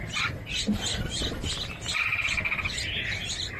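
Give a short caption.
Red-whiskered bulbuls chirping at the nest while the parents feed their nestlings.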